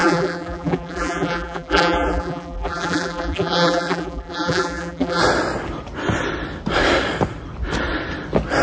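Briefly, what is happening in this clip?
A person breathing hard close to the microphone while walking uphill.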